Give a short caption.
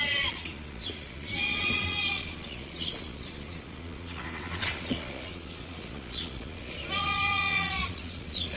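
Lambs bleating, about five separate high calls, some with a quaver.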